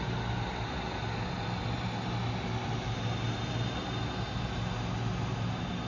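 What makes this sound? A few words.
ambient hum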